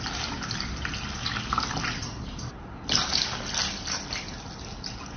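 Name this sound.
pouring water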